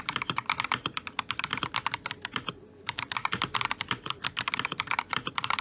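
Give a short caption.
Fast, continuous typing on an Akko 5075S mechanical keyboard with stock, unlubed Akko POM Brown switches, a polycarbonate plate and lubed stabilizers: a rapid, even stream of key clacks with a few brief pauses.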